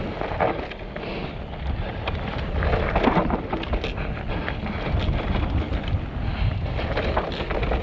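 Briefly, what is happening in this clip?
Mountain bike descending a rough, rocky trail: wind buffeting the microphone over a steady low rumble of tyres on rock, with frequent knocks and rattles from the bike.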